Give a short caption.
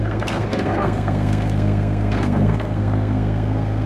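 Doosan DX55W wheeled excavator's diesel engine running with a steady low drone while its toothed bucket digs into the soil, with irregular scraping and clattering knocks of earth and broken bricks.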